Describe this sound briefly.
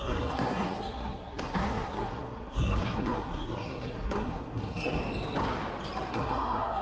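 Squash rally.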